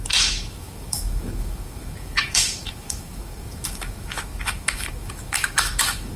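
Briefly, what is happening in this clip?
Scattered light clicks and taps from handling a small glass nail-polish bottle and its brush cap over a tub of slime.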